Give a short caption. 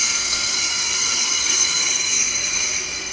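Train brakes squealing as the EF81 electric locomotive-hauled sleeper train slows to a stop.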